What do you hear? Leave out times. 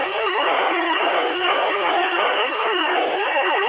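Steady rushing hiss from a Yupiteru multi-band scanner's speaker tuned to the ISS downlink on 145.800 MHz FM, with no signal on the channel.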